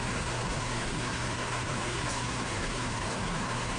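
Steady low hum with an even hiss over it: constant room background noise.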